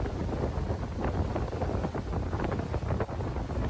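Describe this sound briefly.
Loud, steady wind buffeting the microphone aboard a small open speedboat under way, with the boat's running noise over the water beneath it.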